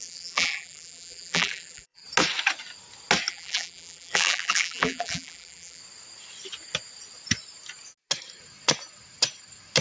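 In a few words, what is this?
machete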